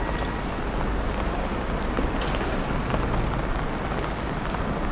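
Steady rain falling on a city street: an even hiss with a few light ticks of drops.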